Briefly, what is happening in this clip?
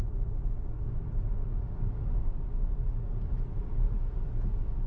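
Steady road and tyre noise inside a Tesla's cabin, driving on wet pavement: a low rumble with a light hiss and no engine sound.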